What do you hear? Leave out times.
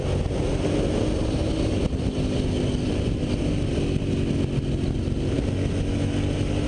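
Suzuki SV650's V-twin engine running under load on a winding road.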